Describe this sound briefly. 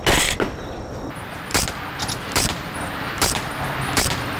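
Tokyo Marui MTR-16 gas blowback airsoft rifle firing single shots, each a sharp pop with the bolt cycling.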